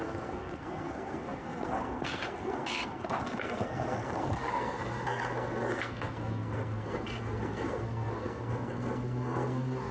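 Skateboard rolling over wooden boardwalk planks with a rough, continuous rumble, with several sharp clacks from the board being popped and landed. A low steady hum comes in about halfway through.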